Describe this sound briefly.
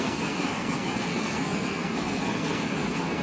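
Freight train of PKP Cargo open-top wagons rumbling past close by, steel wheels running on the rails.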